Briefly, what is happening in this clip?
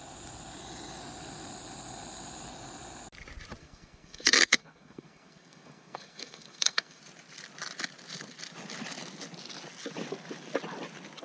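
Plastic film wrapper being torn and crinkled off an instant cup noodle.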